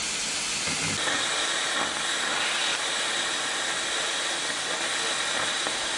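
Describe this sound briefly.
Oxy-fuel cutting torches hissing steadily as they burn through steel.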